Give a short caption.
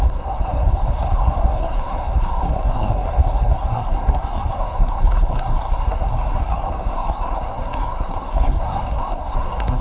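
A bicycle riding along a paved trail, heard through a camera mounted on the bike or rider: heavy wind buffeting on the microphone and road rumble, a steady hum, and a few light rattles.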